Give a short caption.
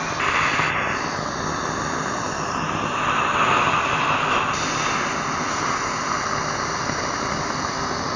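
Dental high-volume suction hissing and slurping as the air-water syringe sprays water to rinse disclosing dye from the teeth.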